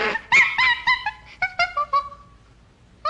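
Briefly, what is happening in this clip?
Common chimpanzee calls: a quick run of short, pitched calls that swoop up and down.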